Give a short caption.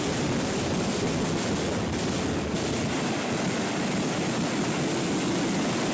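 Kerala temple fireworks (vedikkettu) going off in a dense, continuous barrage, the explosions so close together that they merge into one loud, steady roar with no separate bangs standing out.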